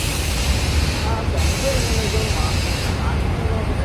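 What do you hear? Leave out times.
Outdoor ambience.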